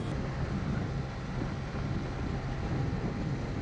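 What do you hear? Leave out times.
Motor scooter's engine running under way, with wind and road noise on the microphone.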